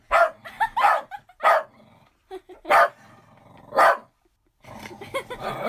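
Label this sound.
dog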